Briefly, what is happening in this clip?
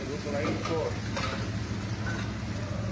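A spoon stirring and scraping browned chicken bones and vegetables in a large steel stockpot as they sizzle over the heat, with frequent clicks and scrapes of metal on the pot. A steady low hum runs underneath.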